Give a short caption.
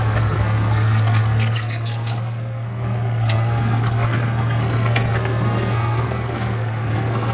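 Komatsu D31 crawler bulldozer working under load as it pushes soil and rock: the diesel engine runs with a steady low drone under continuous clattering from the machine.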